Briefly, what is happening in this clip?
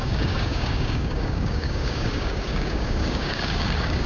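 Wind buffeting the microphone: a steady, loud rushing noise that is heaviest in the low rumble, without a break.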